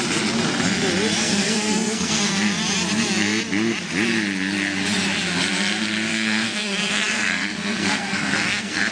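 Several dirt bike engines revving up and down at once on a motocross track, their pitches rising and falling and overlapping.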